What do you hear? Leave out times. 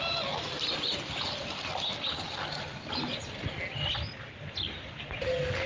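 Birds chirping outdoors, short calls repeating throughout, over scattered small clicks and scraping.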